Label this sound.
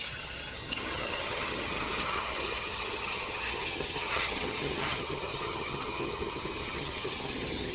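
aerosol spray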